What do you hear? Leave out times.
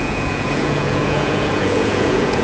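Alstom X'Trapolis Modular electric multiple unit rolling slowly past.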